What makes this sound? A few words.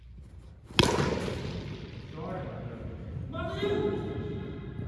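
cricket bat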